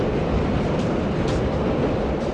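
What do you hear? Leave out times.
Subway train running along the track: a steady rumble with the wheels clacking over rail joints at irregular intervals.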